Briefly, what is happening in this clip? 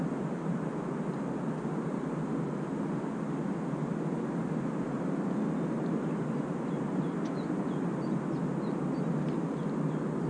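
Steady outdoor background rush.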